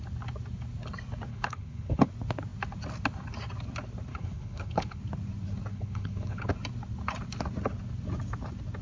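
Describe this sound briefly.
Hands working car wiring and a plastic screw-on wire connector: scattered small clicks, ticks and plastic rustles, a few sharper clicks among them, over a low steady hum.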